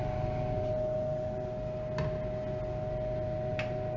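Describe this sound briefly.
Steady machine hum with one constant mid-pitched tone over a low drone, like a ventilation fan running, with a few faint clicks.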